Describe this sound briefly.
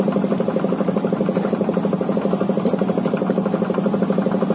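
A steady, unchanging mechanical hum, like an engine running at a constant speed.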